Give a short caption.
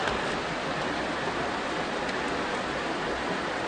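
Shallow river running fast over rocks in riffles, a steady rushing noise.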